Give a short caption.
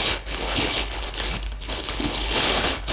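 Mail packaging being opened by hand: wrapping crinkling and tearing in irregular rustles, with a few sharper snaps.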